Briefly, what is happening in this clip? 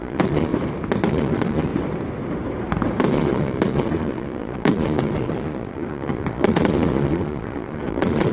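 Aerial fireworks display.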